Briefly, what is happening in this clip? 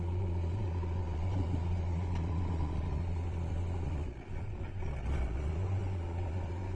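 Diesel engines of a JCB backhoe loader and a Massey Ferguson 1035 tractor running with a steady deep drone.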